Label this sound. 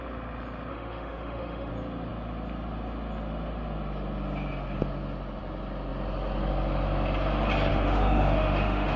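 truck engine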